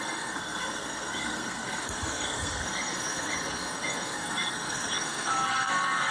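Onboard sound of an N-scale Union Pacific gas-turbine locomotive model, playing a steady turbine whine and hiss as the train runs. A louder buzzing tone joins about five and a half seconds in.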